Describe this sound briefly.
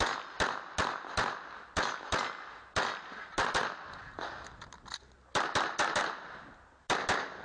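9mm handgun fired in rapid strings of several shots.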